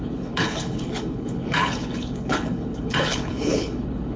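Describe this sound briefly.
Dog eating dry kibble from a stainless steel bowl.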